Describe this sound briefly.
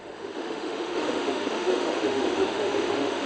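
Weak, distant FM radio station on a Sony DAV-560 receiver.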